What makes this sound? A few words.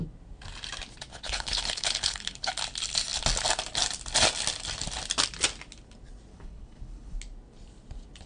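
card pack wrapper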